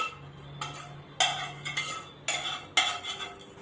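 A bowl knocking and scraping against the rim of a steel mixing bowl as cooked fenugreek leaves are tipped and scraped out onto flour: about half a dozen sharp, irregular knocks.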